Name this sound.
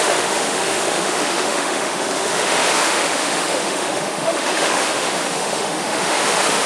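water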